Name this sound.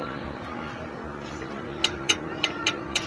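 clicks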